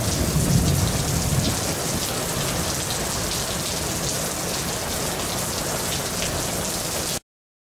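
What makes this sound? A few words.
rain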